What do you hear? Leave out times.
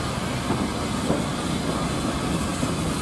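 Steam locomotive and its carriages rolling slowly past at close range as the train draws into the platform: steady wheel rumble with small knocks over the rail joints, and steam hissing.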